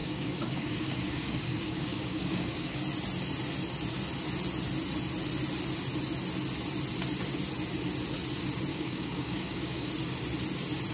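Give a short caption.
Chicken pieces sizzling and bubbling in their juices in a stainless steel frying pan, a steady hiss over a steady low mechanical hum.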